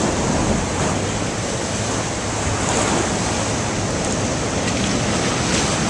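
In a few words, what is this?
ocean waves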